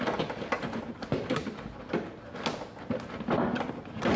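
Handling noises from a car side mirror being fitted to a door: scattered clicks, knocks and scraping of the mirror housing against the door as its studs are lined up with the mounting holes, with a few louder rustling bursts about three and a half and four seconds in.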